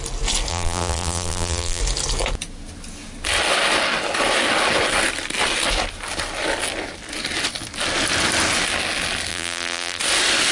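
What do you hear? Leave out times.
Wet sponges squeezed over and over in thick shampoo suds.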